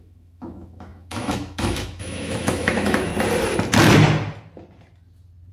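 Cordless drill-driver driving a screw into a wooden template: the motor runs with a steady high whine for about two and a half seconds, then a loud knock about three and a half seconds in.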